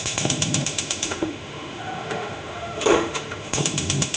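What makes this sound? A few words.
gas stove igniter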